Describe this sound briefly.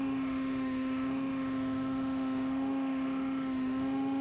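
Arctic Cat snowmobile engine running under throttle through deep powder snow, its pitch wavering up and down.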